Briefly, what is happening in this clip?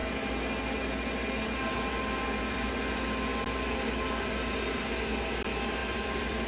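CNC router spindle cutting a wooden panel with the dust collection running: a steady whine and hiss with several held tones.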